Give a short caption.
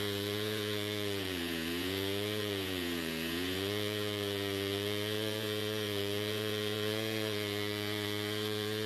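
STIHL chainsaw running at high revs in a cut.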